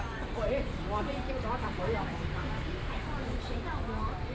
中山區桓安里, Taipei City - In the Street
Vendors, Walking through the market, Traffic Sound
Taipei City, Taiwan, 5 May 2014